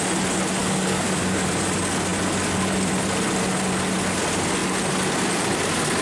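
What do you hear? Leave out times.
Kubota DC-70 combine harvester at work cutting and threshing rice: a steady engine drone with a low hum over dense mechanical noise, unchanging throughout.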